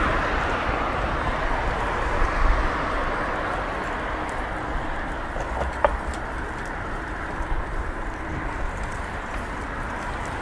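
Steady rushing noise of riding a bicycle: wind on the microphone and tyres on the pavement, with a low rumble and a few faint clicks.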